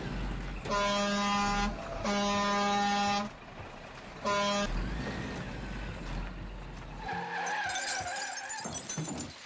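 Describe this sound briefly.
Truck engine sound running at a steady low rumble.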